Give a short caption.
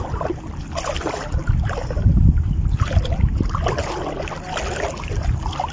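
Wind buffeting the microphone in uneven low gusts, over a soft hiss of calm sea water.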